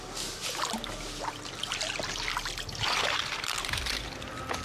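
Water trickling and sloshing as a tarpaulin-lined fish pond is drained over its loosened edge, with a louder stretch of splashing about three seconds in.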